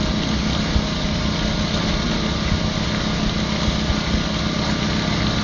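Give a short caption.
A small engine running steadily at a constant speed, a continuous even drone.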